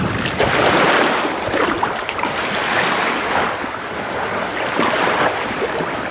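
Shallow water sloshing and lapping around hands and legs in swells every second or two, as a caught snook is held in the water to revive it before release.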